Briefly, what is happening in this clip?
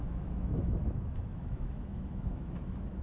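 Wind buffeting the microphone of a camera on a moving bicycle, a loud, steady low rumble.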